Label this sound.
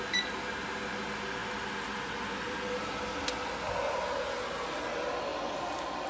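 kitchen appliance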